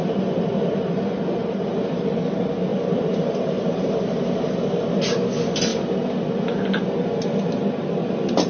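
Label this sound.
hammer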